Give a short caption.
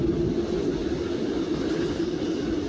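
Jet engines of a Boeing 787-9 airliner on landing.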